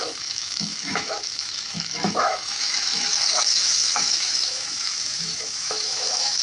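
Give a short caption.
Butter sizzling as it melts and foams in a hot non-stick frying pan.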